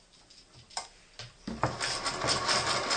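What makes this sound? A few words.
sewing machine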